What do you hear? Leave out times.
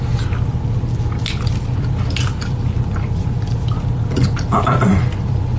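Chewing and small mouth sounds of someone eating food taken with chopsticks, with scattered light clicks and crunches.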